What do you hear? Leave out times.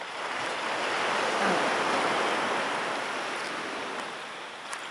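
Sea surf washing onto a sandy beach.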